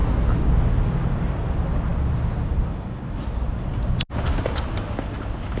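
Wind rumbling on the microphone, with road traffic behind it. About three and a half seconds in it cuts off abruptly to a quieter indoor shop background with a few faint clicks.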